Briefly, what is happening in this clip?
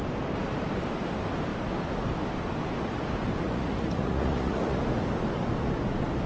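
Sea surf washing onto the shore: a steady, continuous rush of waves.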